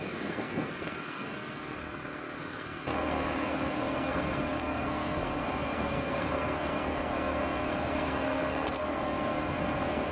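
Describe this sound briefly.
Engine running steadily, a constant hum that holds one pitch.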